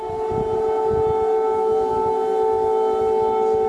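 Civil-defence air-raid siren holding one steady, unwavering tone, warning of an air attack, with an uneven low rumble beneath it. It rises quickly at the very start.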